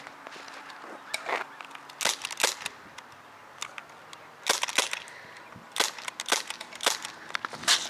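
Airsoft guns firing single shots: about eight sharp, light pops, mostly in pairs about half a second apart.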